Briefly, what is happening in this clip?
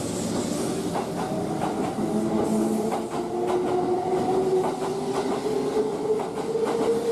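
Kintetsu 12410-series limited express electric train pulling out of a station. Its traction motors give a whine that rises steadily in pitch as it gathers speed.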